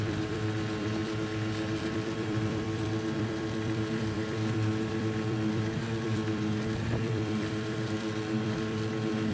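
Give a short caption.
Modified 5 hp two-stroke outboard motor running flat out at a steady pitch. The motor is ported, with a high-compression head and raised port heights to lift its rpm.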